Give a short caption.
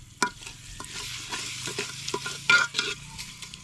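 Steel ladle stirring and mashing brinjal bharta that sizzles in an aluminium pot, scraping, with a few sharp clinks of the ladle against the pot.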